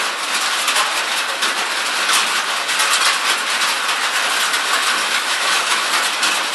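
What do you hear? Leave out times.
Steady rain falling, a dense, even patter of countless drops.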